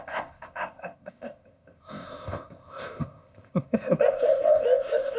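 A man laughing hard: quick, short pulses of laughter, a breathy stretch, then a louder run of pitched "ha-ha-ha" about three and a half seconds in.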